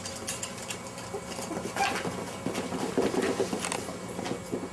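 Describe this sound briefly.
Poodle puppies' claws clicking and pattering on a hardwood floor and woven mat as they scuffle in play.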